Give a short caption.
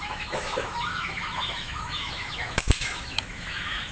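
Birds chirping and twittering in the trees.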